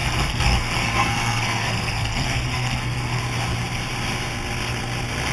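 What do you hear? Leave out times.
Sport motorcycle engine running at road speed.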